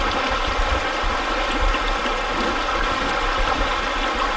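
Steady flow of a shallow, rocky mountain river.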